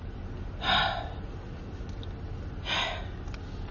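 A woman takes two heavy breaths about two seconds apart, sighs of someone feeling overwhelmed, over a low steady hum.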